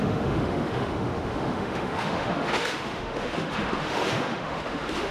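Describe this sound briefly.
Shallow sea water washing and splashing close to the microphone.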